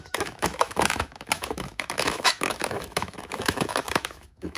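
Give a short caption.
Inflated latex twisting balloons squeaking and rubbing against each other as they are twisted and tucked by hand. The squeaks and scrapes come thick and irregular.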